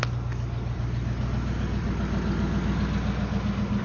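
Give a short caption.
1973 International Loadstar 1700 truck's engine running steadily at idle.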